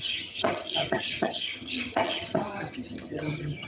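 A broad-bladed butcher's knife chopping beef on a wooden stump block: about five sharp, unevenly spaced chops in the first two and a half seconds.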